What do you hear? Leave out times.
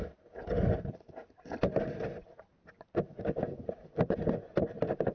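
Muffled underwater knocking and scraping, picked up through a submerged camera's housing, coming in uneven bursts with many sharp clicks.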